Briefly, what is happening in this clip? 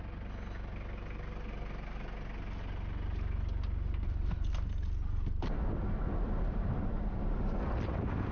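Ute driving along a road: steady engine and tyre noise.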